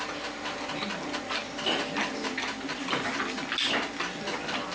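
Knife and fork clinking against a plate while food is cut, a few sharp clinks with the loudest about four seconds in, over a low steady hum.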